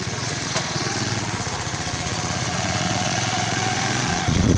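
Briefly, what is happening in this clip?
A small engine running steadily.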